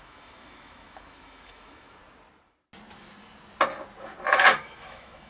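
A sharp knock followed by a short clattering scrape, as of hard objects being handled and knocked together, over a low steady hum.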